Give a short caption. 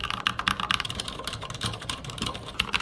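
Fast typing on mechanical keyboards, moving between a stock, unlubricated board and a fully lubed Mars Pro with speed silver linear switches, with a few brief pauses. On the stock board the switch springs ping with each press; the lubed board sounds clean, without spring noise.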